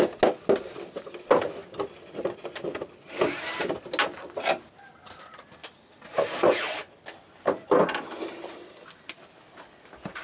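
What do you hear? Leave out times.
Clamping bolts of a wooden reed-hive press being unscrewed with a metal hand tool.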